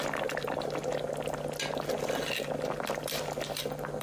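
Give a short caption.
Curry sauce simmering in a pot of crab and dumplings: a steady crackle of small bubbles popping, over a steady low hum.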